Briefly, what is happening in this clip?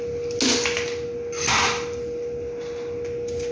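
A steady hum held at one pitch throughout.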